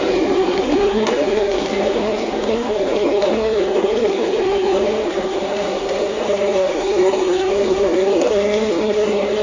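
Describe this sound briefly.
HO-gauge model train running on a layout.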